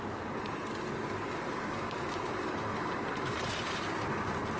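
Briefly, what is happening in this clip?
Road and engine noise inside the cabin of a moving Hyundai car, a steady low rumble.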